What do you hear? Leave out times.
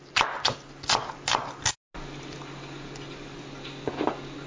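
A wooden pestle pounding garlic cloves in a ridged ceramic mortar.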